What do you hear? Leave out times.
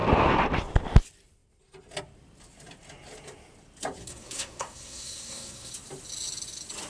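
Eastern diamondback rattlesnake rattling its tail.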